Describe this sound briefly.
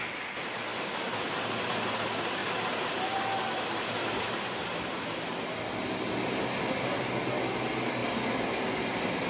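Jute mill drawing and spinning frames running: a loud, steady mechanical din of many machines at once.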